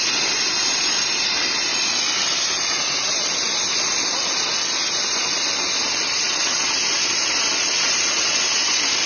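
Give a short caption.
Mi-8 helicopter's turbine running on the ground with a loud, steady jet-like hiss and whine, the main rotor not yet turning.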